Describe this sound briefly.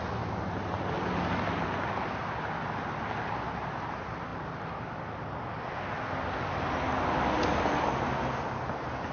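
Freeway traffic streaming past.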